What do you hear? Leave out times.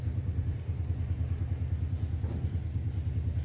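A motor running steadily: a low rumble with a fast, even pulse.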